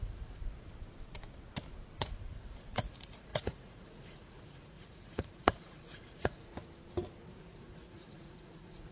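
Long knife splitting and shaving a bamboo stick: about a dozen sharp cracks and knocks, some in quick pairs, over the first seven seconds. After that a faint steady hum.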